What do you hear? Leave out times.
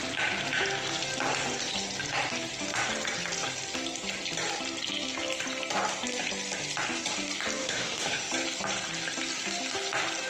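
Garlic, green chillies and curry leaves sizzling in hot oil in a nonstick kadai while being stirred for a tempering, with a steel spoon clicking and scraping against the pan many times.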